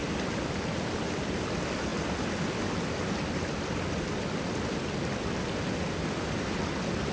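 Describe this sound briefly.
Floodwater rushing over a mill dam spillway and churning below it, a steady loud rush of falling water.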